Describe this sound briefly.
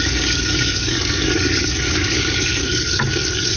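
Water poured in a steady stream from a bucket into the inner steel ring of a double-ring infiltrometer, splashing onto a straw energy breaker and the water pooling over the soil.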